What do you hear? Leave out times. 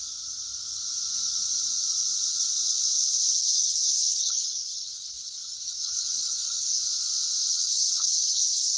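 A chorus of periodical cicadas (Brood X) in the trees.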